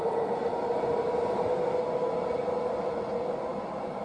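Koleje Mazowieckie electric multiple unit pulling away along the track, its traction drive giving a steady whine over the running noise. The sound slowly fades as the train recedes.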